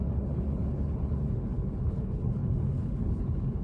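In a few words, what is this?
car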